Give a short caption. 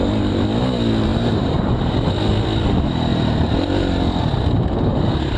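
KTM 350 XC-F dirt bike's single-cylinder four-stroke engine running under riding load, its pitch rising and falling again and again with throttle and gear changes.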